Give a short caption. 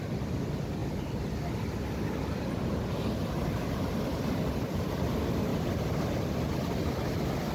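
Heavy surf of a rough sea breaking and foaming up the shore over rocks, a continuous rushing wash that swells and eases as the waves come in.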